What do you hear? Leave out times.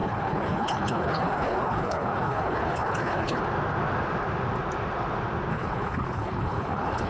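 Steady road and wind noise from a bicycle on the move, with motor vehicles passing in the lane alongside.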